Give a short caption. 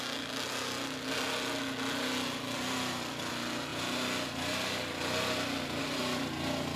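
Small-block V8 pickup engine at high revs under full load, dragging a weight-transfer pulling sled: a loud, steady engine drone that gradually gets louder.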